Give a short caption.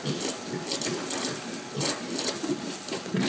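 Newborn Chester White piglets snuffling and rooting in straw close by.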